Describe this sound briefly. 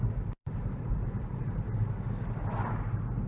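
Steady road and engine rumble of a car being driven, heard from inside the cabin.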